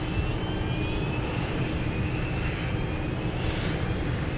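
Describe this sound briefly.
The four jet engines of an Emirates Airbus A380 on final approach and landing: a steady low rumble.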